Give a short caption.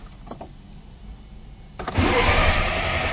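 Volkswagen Golf 1.4 TSI petrol engine cranking on the starter without catching, heard from the driver's seat.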